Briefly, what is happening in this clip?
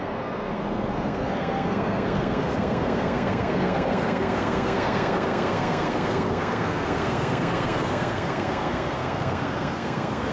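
Busy city street traffic: buses and cars running past in a steady wash of road noise.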